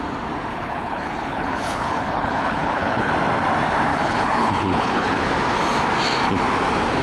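Road traffic noise: a vehicle running along the street, its steady tyre-and-engine rush slowly growing louder, with a few soft thumps.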